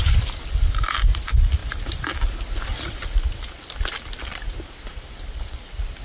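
A person chewing and crunching roasted rat, with crisp crackling clicks as the charred meat is pulled apart by hand. A few dull low thumps come in the first two seconds.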